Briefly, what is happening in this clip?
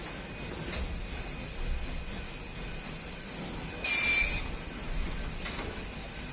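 Single-clamp perfect binding machine running with a steady mechanical rumble, broken by three short hissing bursts and several sharp clicks.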